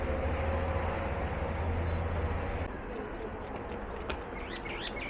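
Outdoor ambience with a low steady rumble that cuts off abruptly a little over two and a half seconds in; near the end a bird gives a quick run of about five high, rising-and-falling chirps.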